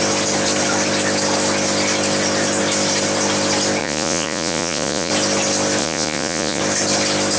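Aquarium filter running: a steady trickle and bubbling of water with faint scattered pops, over a steady low hum.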